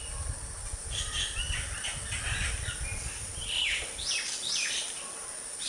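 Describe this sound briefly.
Several wild birds calling with many short, quick chirps and calls.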